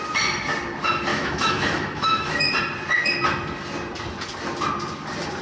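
Metal roller-shutter garage door worked by hand: irregular metallic clinks and rattles, about two a second, many with a short ringing tone.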